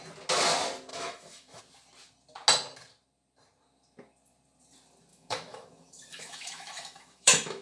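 Chicken broth being strained: liquid pouring and splashing through a strainer in two stretches, with two sharp clinks of kitchenware, one about three seconds in and a louder one near the end.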